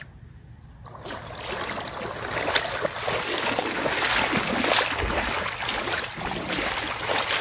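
Dogs running and splashing through shallow lake water: a busy, uneven patter of splashes that starts about one and a half seconds in and keeps going.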